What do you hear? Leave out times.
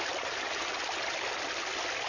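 Shallow rocky brook flowing and splashing over stones in small cascades: a steady, even rush of trickling water with no single splash standing out.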